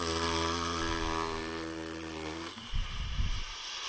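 A man's low, drawn-out closed-mouth hum or groan ("mmm"), fading away over a little under three seconds. Short rustling and breathy noises follow.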